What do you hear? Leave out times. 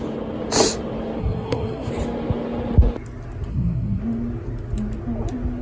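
Small clicks and rustles of a plastic food container of dried shrimp being handled.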